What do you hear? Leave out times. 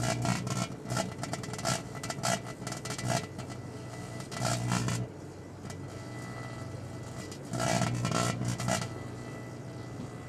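Microwave oven running with a steady low electrical hum, overlaid by irregular bursts of crackling and hissing from sparks and burning inside the cavity, where a lighter and aerial spinner fireworks are being microwaved.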